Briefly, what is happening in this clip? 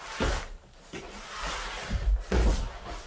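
A tall cardboard-boxed refrigerator being rocked and shuffled across a wooden porch deck: rough scraping and shuffling, with a few knocks of the box against the boards.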